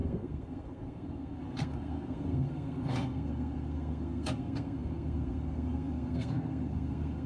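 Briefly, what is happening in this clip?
Caterpillar 305.5E2 CR mini excavator's diesel engine running steadily while it tracks and works its boom and bucket.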